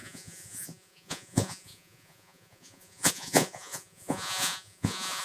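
Yellow box cutter slicing the packing tape on a cardboard shipping box: scattered sharp clicks and knocks as the box is handled, then two longer scraping rasps of the blade through tape and cardboard near the end.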